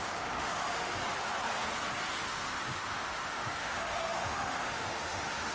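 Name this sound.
thunderstorm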